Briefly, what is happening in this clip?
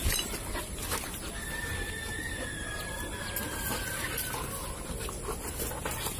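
Two golden retrievers digging a hole in dry garden soil, their paws scraping and scratching at the dirt in scattered strokes.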